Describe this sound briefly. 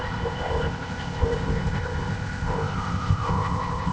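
A steady, droning held tone over a low rumble.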